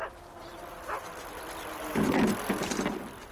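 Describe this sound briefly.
A bicycle with shocks and pegs rolls up to a small jump, building up noise.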